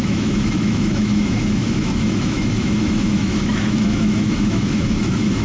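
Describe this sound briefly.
Boeing 777-300ER's GE90 turbofan engines running at taxi thrust, heard inside the cabin as a steady low drone with a constant hum.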